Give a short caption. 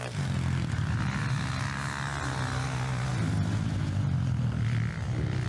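Several motocross bikes racing on a dirt track, their engines revving hard and dropping off. The pitch rises and falls with each burst of throttle and each gear change.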